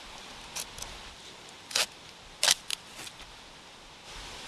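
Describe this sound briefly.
Sharp clicks and snips from cutting and shaping pieces of a plastic bottle by hand, a few with a short pitched ring.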